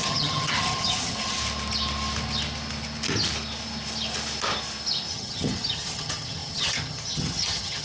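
Irregular soft thuds and sharper knocks, about six in all, as rounds of dough are handled and patted down on a floured cloth-covered table. Under them runs a steady low hum, with many short high chirps of birds.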